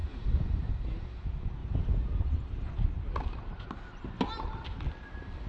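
Wind rumbling steadily on the microphone, with brief distant voices about three and four seconds in.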